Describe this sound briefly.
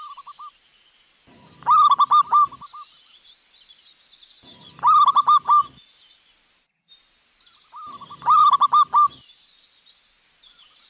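Zebra dove (perkutut) cooing.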